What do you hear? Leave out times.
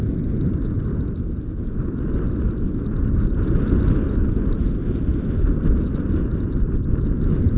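Wind buffeting the microphone of a camera carried downhill on a snowy ski trail.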